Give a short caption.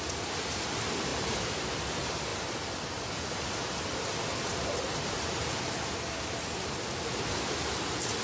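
Hurricane-force wind and heavy rain, a loud, steady rushing noise with no break.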